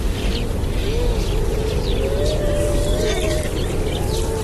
Unnamed Road, Louth, UK - grey seals soundscape ...
grey seals soundscape ... generally females and pups ... parabolic ... bird calls ... skylark ... crow ... redshank ... pied wagtail ... linnet ... starling ... pink-footed geese ... all sorts of background noise ...